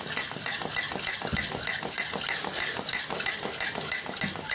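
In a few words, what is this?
engine crankcase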